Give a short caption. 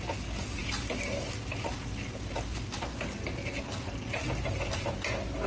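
Wooden spatula stirring and scraping raw basmati rice and potato pieces around a non-stick kadai, with irregular soft clicks and scrapes over a faint sizzle of the oil.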